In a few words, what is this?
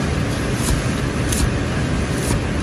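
knife chopping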